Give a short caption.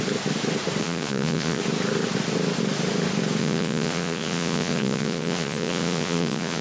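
Domestic cat purring steadily and faintly, a low continuous purr.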